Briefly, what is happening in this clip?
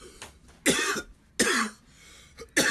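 A man coughing hard after inhaling smoke from a joint.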